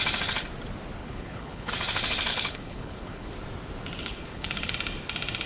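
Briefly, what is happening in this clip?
Airsoft electric rifles firing in full-auto bursts.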